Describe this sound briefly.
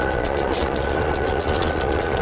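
Ann Arbor Railroad diesel locomotives running past and moving away. Their engines rumble under a steady high whine, with rapid clicks of the wheels over the rail, and the sound fades as they recede.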